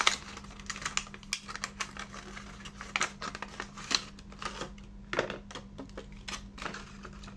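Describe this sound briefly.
Irregular clicks, taps and crinkles of hands opening plastic-windowed boxes and packs of small LED bulbs and handling the bulbs. A steady low hum runs underneath.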